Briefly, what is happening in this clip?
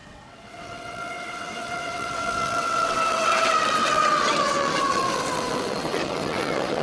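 Miniature railway locomotive's chime whistle blowing two long blasts, each a chord of several tones.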